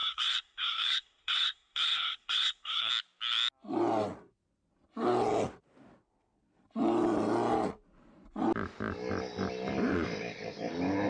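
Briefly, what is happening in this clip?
A string of different wild animal calls, one clip after another.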